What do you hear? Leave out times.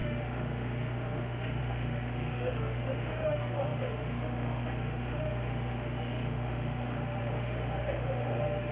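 Steady electrical hum with a faint murmur of background voices over an open telephone line while the call is on hold.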